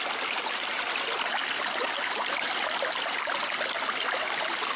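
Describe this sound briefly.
Water running steadily through a breach in a beaver dam, trickling and splashing, with scattered light clicks.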